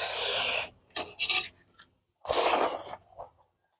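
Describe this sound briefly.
Close-miked eating sounds from a person eating rice and curry by hand: a soft knock.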